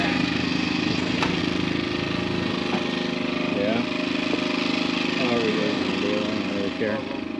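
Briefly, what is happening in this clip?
Engine of a compact Bobcat machine running steadily at a constant speed while it holds a load on its pallet forks.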